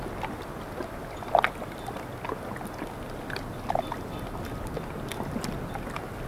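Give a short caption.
Calm sea lapping at the shore: a steady wash of water with many small splashes and clicks scattered through it.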